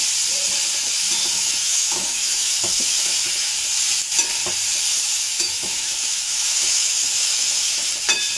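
Chopped tomatoes and whole spices sizzling in hot oil in a pan, with a steady frying hiss. A steel spoon stirring them scrapes and clicks against the pan now and then, most sharply about four seconds in and near the end.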